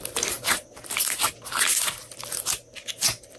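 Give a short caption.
Hands kneading and folding glossy slime: rapid runs of sharp wet pops, clicks and crackles, with two brief lulls.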